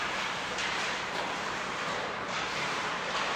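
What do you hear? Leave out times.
Ice hockey game sounds in a rink.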